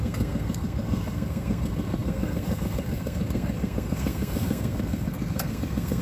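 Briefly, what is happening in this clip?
Small fishing boat's engine idling steadily.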